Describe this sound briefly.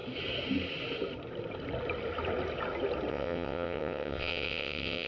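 Muffled underwater noise picked up through a GoPro's dive housing, mostly a scuba diver's regulator breathing: a constant bubbling rumble.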